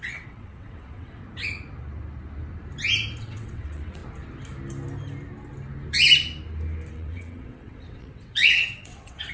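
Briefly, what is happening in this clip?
Lutino cockatiel singing.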